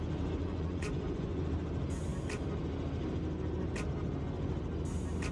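Helicopter cabin noise in flight: a loud, steady low drone of the rotor and engine. A short sharp tick recurs about every second and a half.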